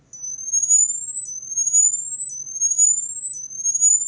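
Piezoelectric (PZT) patch on a bolted test structure giving out a thin high tone that sweeps upward from about 6 to 8 kHz, four rising sweeps of about a second each. It is the excitation sweep of an impedance-method structural health monitoring test run.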